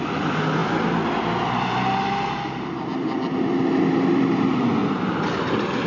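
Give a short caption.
A line of heavy diesel trucks, Scania and DAF tractor units with trailers, driving past one after another. Each engine rises in pitch and loudness.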